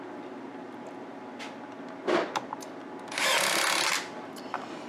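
Palm driver running briefly as it drives a mounting screw: a short burst a little over two seconds in, then a steady run of under a second near the middle.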